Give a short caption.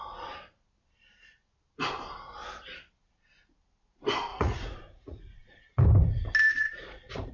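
Exercise effort.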